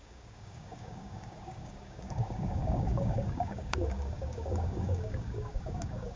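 Underwater water noise heard through an action camera's waterproof housing as a freediver glides along: a low rumbling swash that swells in the middle, with scattered faint ticks and one sharp click about three and a half seconds in.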